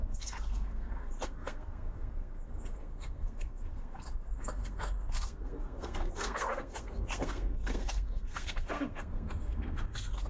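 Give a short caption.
Close-miked chewing with many short wet mouth clicks and lip smacks from eating sushi, over a steady low hum.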